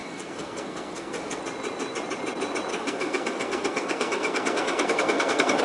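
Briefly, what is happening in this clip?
Ride-on scale live-steam locomotive passing with a fast, even beat from its exhaust and running gear.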